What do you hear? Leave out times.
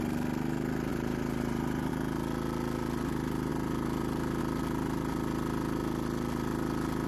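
Pulsar GX400BN dual-fuel inverter generator running on propane with no load.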